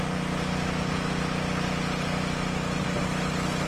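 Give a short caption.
An engine running steadily at constant speed, a loud even drone with no change in pitch.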